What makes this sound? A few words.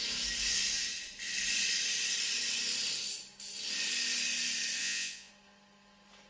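wood lathe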